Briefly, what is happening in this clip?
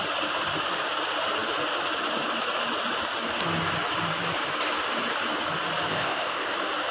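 Steady rushing hiss of an electric fan's air blowing across a phone microphone, with a faint uneven low thrum and two brief clicks.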